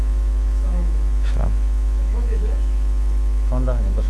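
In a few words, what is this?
mains hum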